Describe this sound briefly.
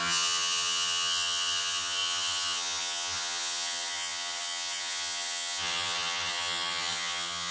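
Belt grinder running, its abrasive belt grinding a steel razor blank cut from a bearing, a loud steady hiss with a whine.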